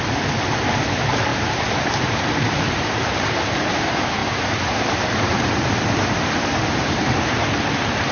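Rain falling steadily onto broad papaya leaves and the yard around them, an even, unbroken hiss with no let-up.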